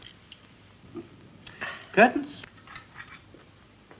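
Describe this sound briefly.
Small metallic clicks of surgical instruments worked at a patient's face.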